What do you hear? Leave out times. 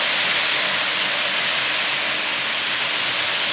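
Märklin model trains running on the layout.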